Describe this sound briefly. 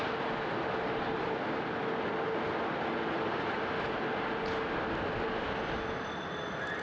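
Japan Airlines Airbus A350-1000 taxiing with its Rolls-Royce Trent XWB engines at idle: a steady jet roar with a held hum.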